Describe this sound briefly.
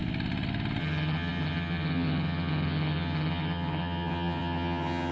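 Two-wheel walking tractor's single-cylinder diesel engine running under load while pulling a loaded trailer, its pitch rising and falling.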